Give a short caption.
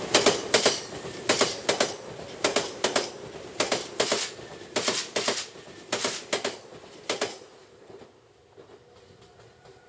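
Nankai Kōya Line electric commuter train passing close on the tracks.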